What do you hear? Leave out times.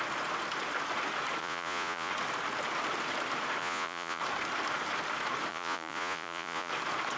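Steady rain falling, an even dense patter with scattered small drop ticks.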